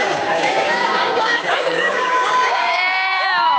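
A crowd of children chattering in a hall. From about three seconds in, several children give long, drawn-out cheering shouts.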